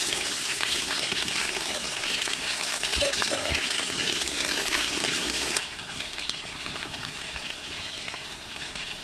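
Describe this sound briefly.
Shrimp, squid and egg frying in hot oil in a wok: a steady, loud sizzle.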